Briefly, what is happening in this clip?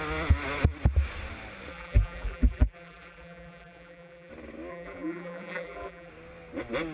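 Motocross dirt bike engine heard from the rider's helmet camera, revving up and down again and again through gear changes, with sharp knocks.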